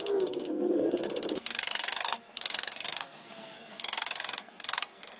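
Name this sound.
tool mechanism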